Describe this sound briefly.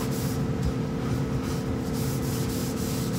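A cloth rubbing and wiping over kitchen cabinet doors, with a few light knocks, over a steady low hum.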